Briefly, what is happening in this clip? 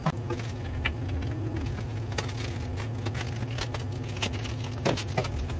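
Packaging being stripped off a boxed e-bike by hand: irregular sharp clicks and snaps of zip ties being cut and plastic and foam wrap being pulled away, over a steady low hum.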